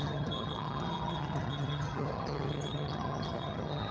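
Basketball bouncing on a gym floor among repeated knocks and general game noise, with faint voices in the hall.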